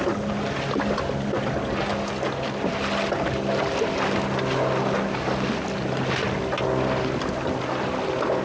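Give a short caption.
Small waves slapping and splashing against the hull of a boat on choppy water, with frequent irregular sharp slaps over a steady low hum.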